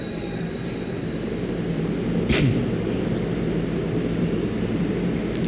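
Steady rumbling background noise of the gathering, picked up through the stage microphones while the reciter is silent, with one short sharp sound a little before the middle.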